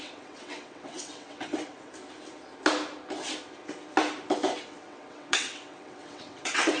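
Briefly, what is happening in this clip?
A metal cooking utensil clinking and scraping against a pot on the stove, in about a dozen irregular short knocks.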